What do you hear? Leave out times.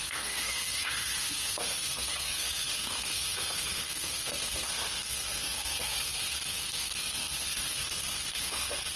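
Chopped onions with ginger, garlic, green chilli and curry leaves sizzling in coconut oil in a pan, stirred with a spatula that clicks now and then against the pan. The onions are about three-quarters browned.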